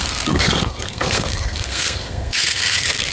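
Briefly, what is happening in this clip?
Footsteps crunching and rustling through dry leaves and weedy undergrowth, uneven, with short pauses between the steps.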